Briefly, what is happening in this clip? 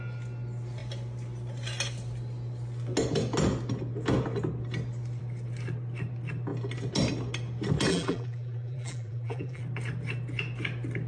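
Stainless-steel meat grinder head and parts being handled and fitted by hand: scattered metal clicks and clinks with a few louder clanks, over a steady low hum.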